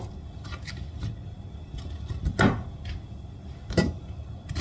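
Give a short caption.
Chef's knife cutting bell peppers and peeled potatoes on a wooden cutting board.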